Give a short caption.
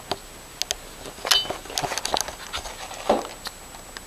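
Ceiling exhaust fan running with a steady airy hum and a single held tone.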